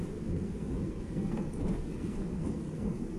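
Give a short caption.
Steady low rumble of a moving electric commuter train heard from on board, wheels on rails, with a few faint clicks scattered through it.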